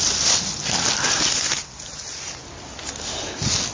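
Dry brush and grass rustling and crunching underfoot as someone moves through dead vegetation, loudest in the first two seconds and quieter after.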